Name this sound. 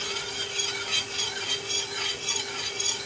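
spoon stirring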